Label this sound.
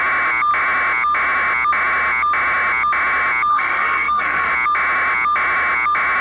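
buzz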